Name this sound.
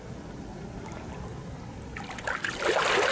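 water splashing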